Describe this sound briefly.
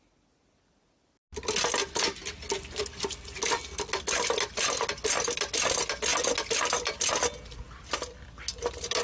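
A husky working a step-on dog water fountain: water spurts and splashes in irregular bursts each time the paw pushes the pedal, with clacks from the plastic pedal and the dog lapping at the jet.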